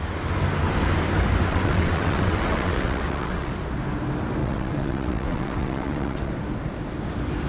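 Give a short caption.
Steady outdoor ambience of distant traffic and wind.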